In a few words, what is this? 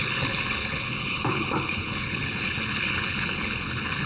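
frying meat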